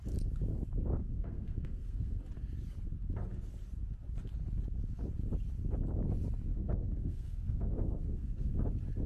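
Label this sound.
wind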